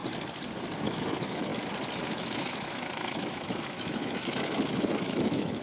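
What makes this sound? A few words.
engine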